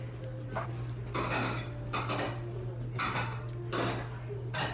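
Metal chopsticks and spoon clinking and scraping against a stainless steel rice bowl and dishes: a run of short clinks, several in quick succession.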